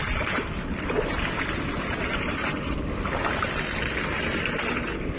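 Steady wind noise on the microphone, with three short sharp clicks about two seconds apart.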